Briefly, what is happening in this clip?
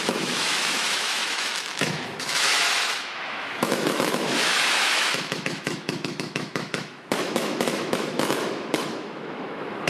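Vivid Pyrotechnics El Loco compound firework cake firing its 25 mm and 30 mm tubes: a fast, continuous string of shots and bursting shells that comes in dense flurries with brief lulls.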